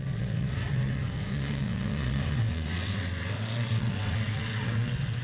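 Demolition derby car engines running and revving across a dirt track, a steady low drone whose pitch rises and falls.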